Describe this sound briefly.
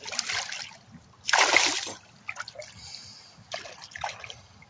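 Splashing in shallow river water as a released shark, which the angler thinks is a spinner shark, thrashes free and swims off.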